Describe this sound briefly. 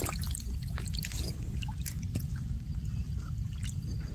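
Small waves lapping and trickling against a rocky lakeshore over a steady low rumble, with scattered small clicks and splashes.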